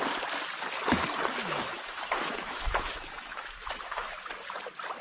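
Water splashing and swishing as a retrieving dog swims through a decoy spread, loudest at first and fading as the dog moves off.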